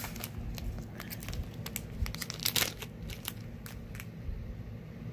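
Small clear zip-lock plastic bag crinkling as it is pulled open and handled: scattered sharp crackles, thickest and loudest about two to three seconds in.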